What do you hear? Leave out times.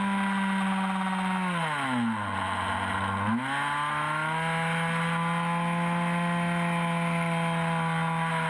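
ASP 61 two-stroke glow engine of an RC plane running at high revs in flight, heard from right behind it on the plane's nose.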